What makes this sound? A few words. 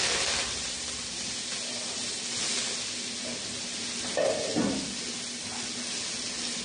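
frying food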